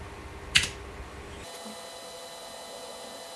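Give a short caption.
A few isolated keystrokes on a computer keyboard.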